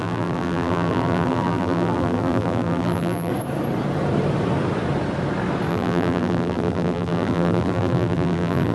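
Steady background noise of distant road traffic, an even hum and hiss with no distinct events.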